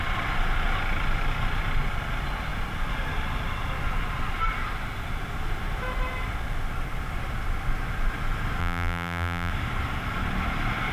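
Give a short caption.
Aprilia SR 125 scooter riding through slow, dense city traffic. Its engine mixes with the steady running of the motorbikes and cars close around it.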